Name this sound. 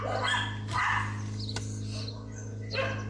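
dog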